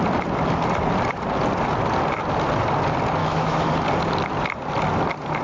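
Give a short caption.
Riding noise from a bicycle on a paved path: a steady rush of wind on the microphone mixed with tyre and road rumble, broken by brief dips.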